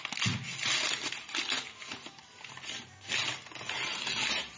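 Paper gift wrapping being torn and crumpled by hand, in irregular bursts of rustling, loudest about half a second in and again from about three seconds in.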